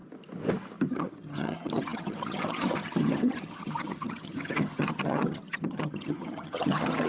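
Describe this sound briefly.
Plastic sit-on-top fishing kayak knocking and bumping irregularly, with water lapping at the hull, as the paddler shifts his weight on it. The kayak is hung up on a submerged stump that has come up through a scupper hole.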